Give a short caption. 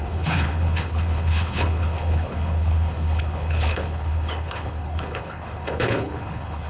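Sharp metallic clanks and clicks of the steel smudge pot's cap and port being handled.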